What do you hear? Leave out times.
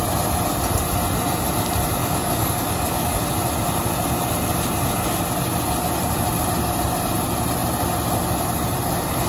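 Combine harvester's diesel engine running steadily at working speed while its unloading auger discharges paddy grain into a tractor trolley, a constant rumble with a steady hum.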